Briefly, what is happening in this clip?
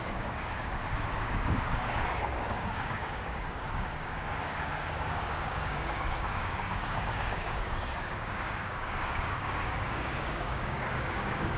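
Steady roar of freeway traffic passing close by: tyre and engine noise from a continuous stream of vehicles, swelling and easing a little as they go past.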